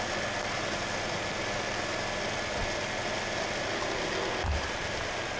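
Steady background hum and hiss of the recording room, with one short, dull knock about three-quarters of the way through.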